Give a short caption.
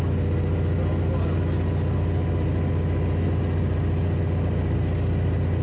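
Old diesel railcar running, heard from inside the passenger saloon: a loud, steady low engine drone that does not change.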